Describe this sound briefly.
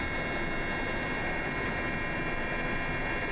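Mi-8-type helicopter's twin turboshaft engines and rotor running steadily, a constant turbine whine over the rotor drone, heard inside the cockpit.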